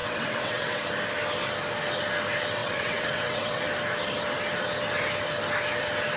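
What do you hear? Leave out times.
Canister vacuum cleaner running with a pet-grooming brush nozzle on its hose, sucking loose hair from a dog's coat: a steady rush of air over a constant motor whine, growing hissier a few times as the nozzle moves.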